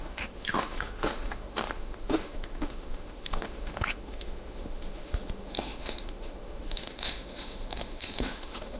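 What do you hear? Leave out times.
Frozen matcha ice being scraped from a plastic tub and bitten and chewed close to a clip-on microphone.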